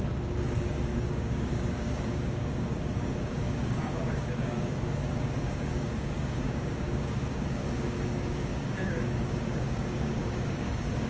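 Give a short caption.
Steady low drone of ship machinery in a harbour, a constant rumble with a faint hum running through it, mixed with wind noise and distant voices.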